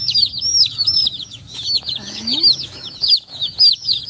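Day-old Welsummer chicks peeping nonstop: a dense chorus of high, overlapping peeps from a box of chicks and a brooder full of them.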